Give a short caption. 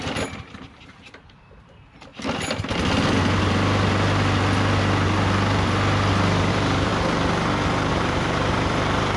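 Walk-behind gas lawn mower engine being pull-started.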